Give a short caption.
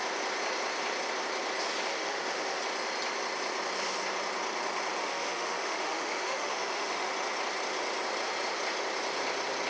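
Heavy truck engine idling steadily, with a few sharp metal clanks and clicks as a tow truck's wheel-lift gear is fitted under the back of a truck.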